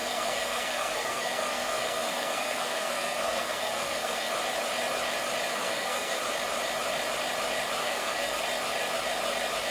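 iTeraCare handheld wand blowing, its built-in fan running with a steady, unchanging whir.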